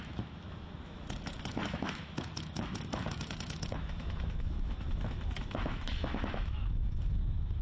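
Paintball markers firing: quick strings of sharp pops, fastest in the first half, then scattered single shots. A loud low rumble builds underneath in the second half.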